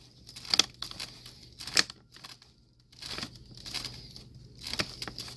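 A Phillips screwdriver tightening screws into a ceiling fan blade and its metal arm until they bottom out, giving a few sharp clicks at irregular intervals, with crinkling and scraping from the cardboard box the blade rests on.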